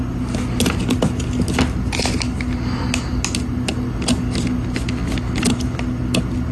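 Light, irregular clicks and ticks of a screwdriver turning a small screw in the metal bracket of an HP Turbo Drive card, with the card and tool being handled, over a faint steady low hum.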